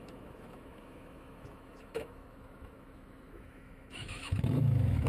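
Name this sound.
motorcycle engine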